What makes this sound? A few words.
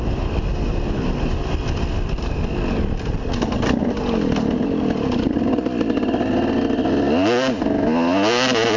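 motorcycle engine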